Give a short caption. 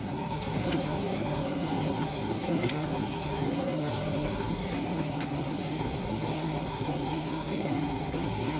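Swaraj tractor's diesel engine running as it pulls a loaded trolley along a dirt track.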